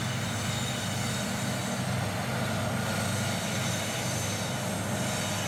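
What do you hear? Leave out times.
Norfolk Southern diesel freight locomotives passing close by, their engines running loud and steady, with steel wheels rolling on the rails.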